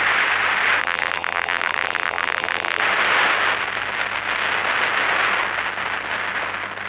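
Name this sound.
audience applause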